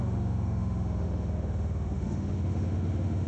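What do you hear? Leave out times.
Motorcycle engine running under way, heard from the bike itself.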